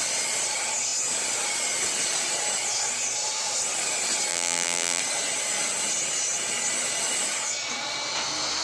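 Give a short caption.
Portable table saw running and ripping an old pressure-treated board lengthwise, the blade cutting through the wood.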